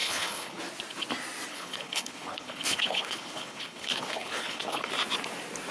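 Camera handling noise: scattered light clicks, taps and rubbing at irregular moments over a faint hiss, the sharpest click about four and a half seconds in.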